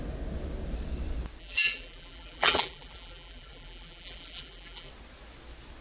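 Gouache paint tubes set down on a wooden tabletop: a sharp clack about one and a half seconds in, a second clatter about a second later, and a faint tick near the end. A low hum stops just before the first clack.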